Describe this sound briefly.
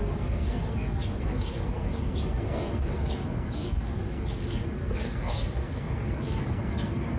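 Outdoor park ambience: birds chirping in short calls now and then over a steady low rumble.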